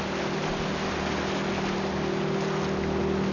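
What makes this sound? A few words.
ocean waves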